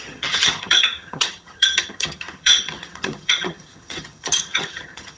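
Socket wrench ratcheting in short, irregular strokes as bolts on the engine's front belt drive are tightened toward their torque spec. Scattered metallic clicks and clinks, some with a brief ring.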